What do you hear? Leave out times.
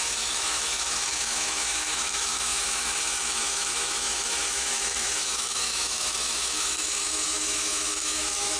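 Electric hair clippers buzzing steadily as they shave through a cat's fur.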